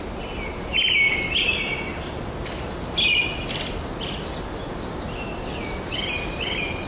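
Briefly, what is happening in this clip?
Birds chirping.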